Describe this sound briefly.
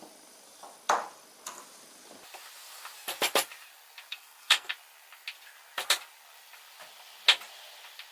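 Table saw cutting wood with its blade tilted for the angled sides of butterfly keys.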